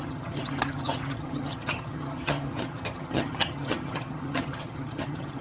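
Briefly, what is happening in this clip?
A person chewing a smoked duck meal with side dishes close to the microphone.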